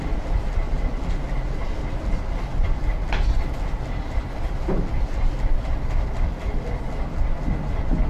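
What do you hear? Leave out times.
A steady mechanical hum and rumble runs underneath, with scattered light clicks and rustles from handling paper petals and a glue tube.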